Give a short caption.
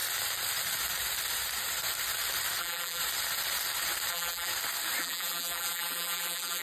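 Cauliflower and potato pieces frying in oil in a metal pan.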